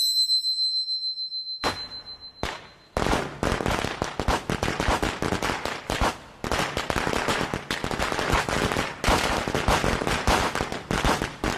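A single high, bell-like ding that fades out over about two seconds, then a string of firecrackers going off in a rapid, uneven run of sharp pops lasting about ten seconds and dying away near the end.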